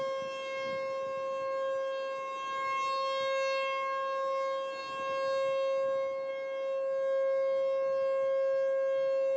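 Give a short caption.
ASC T-128 rotating electromechanical warning siren sounding its steady Alert signal at full speed.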